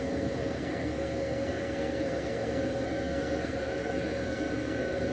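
Steady hum and hiss of running focused-ultrasound equipment, with a steady mid-pitched tone. A second, higher tone joins about two and a half seconds in.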